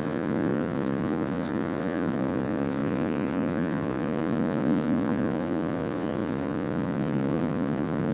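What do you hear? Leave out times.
Intense, unbroken insect chorus: a loud, steady, very high-pitched shrill.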